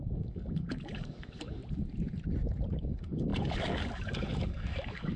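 Shallow river water splashing and sloshing around hands as a rainbow trout is held in the water and released, with a louder splash about three and a half seconds in. Wind rumbles on the microphone throughout.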